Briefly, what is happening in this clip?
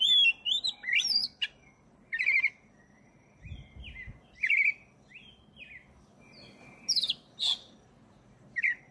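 Black-breasted oriental magpie-robin (kacer) singing: rapid, varied phrases of chirps, trills and whistles, coming in bursts with short pauses between them.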